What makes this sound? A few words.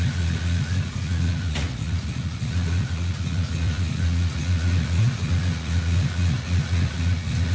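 car engine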